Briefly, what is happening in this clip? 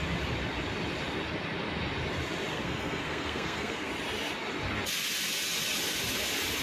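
Tram car running along the line with a steady rumble of wheels and running gear that gradually eases as it slows.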